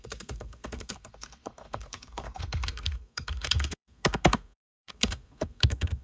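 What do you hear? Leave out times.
Typing on a computer keyboard.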